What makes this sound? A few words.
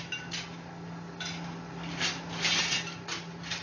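scrap metal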